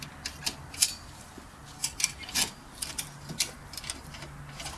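Ratchet strap buckle being pumped by hand: an irregular run of sharp metallic clicks, some in quick pairs, as the ratchet takes up the webbing strap and tightens the tow A-frame onto the car's wishbone.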